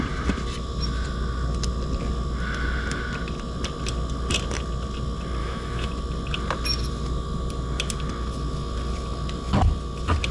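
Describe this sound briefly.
Small metal parts of a refrigerant line tap valve clicking and scraping as it is clamped around a copper suction line and its screws are turned by hand.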